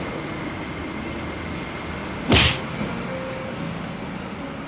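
A single quick whoosh, about half a second long and the loudest thing here, roughly halfway through, over a steady background hum.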